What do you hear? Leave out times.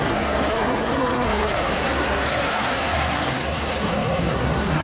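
Light diesel trucks, Mitsubishi Fuso Canters among them, and other traffic passing on a highway.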